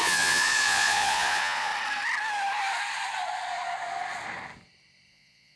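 Car tyres screeching in a long skid as the car brakes hard to a stop. One steady squeal that sags slightly in pitch and cuts off suddenly a little under five seconds in.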